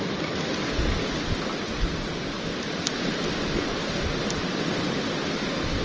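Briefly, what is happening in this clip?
Steady rushing of a stream over a rocky bed.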